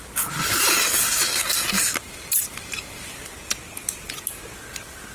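Cooked crab shell being cracked and picked apart by hand: a brief crackling rustle, then a few sharp snaps and clicks.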